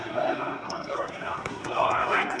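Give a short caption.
Basketballs bouncing on a hardwood gym floor, with many overlapping voices in a large gym. The sound grows louder and busier.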